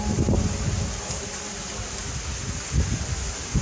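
A pause between a man's phrases into a microphone: low, even outdoor background noise with a few short, soft low thumps.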